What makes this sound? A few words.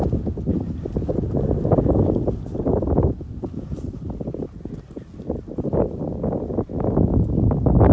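footsteps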